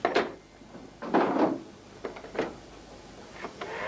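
Desk telephone handset being hung up on its cradle, followed by several more knocks and clatters as the phone is handled.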